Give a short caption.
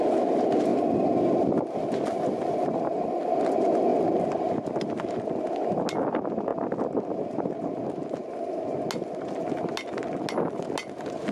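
Hand hammer striking steel held in tongs on an anvil tool.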